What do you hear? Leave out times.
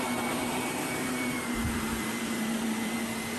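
Shark upright vacuum cleaner running steadily while it is pushed back and forth over carpet.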